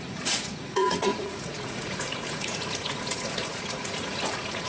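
Chicken and spice masala frying gently in oil in an aluminium pot, a faint steady sizzle. About half a second in, a metal spoon scrapes once and clinks twice against the pot, each clink ringing briefly.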